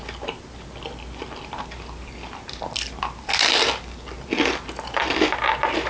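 A person biting into and chewing crisp pizza crust: faint small mouth clicks at first, a loud crunchy bite about three seconds in, then a few more crunching chews.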